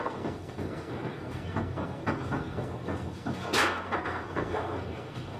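Foosball play: a steady clatter of metal rods rattling in their bearings and plastic figures tapping the ball and the table, with one loud sharp knock about three and a half seconds in.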